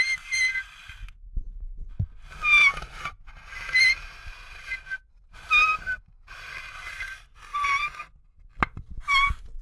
Sound effects > Objects / House appliances
Soap tray sliding (annoying sound)
Subject : Sliding a plastic soap tray against the bathroom sink, to make this stringent/strident sound. Date YMD : 2025 04 22 Location : Gergueil France. Hardware : Tascam FR-AV2, Rode NT5 Weather : Processing : Trimmed and Normalized in Audacity.
stringent, strident, soap-tray, screetching, NT5, fr-av2, rubbing, plastic, tascam, moving, rode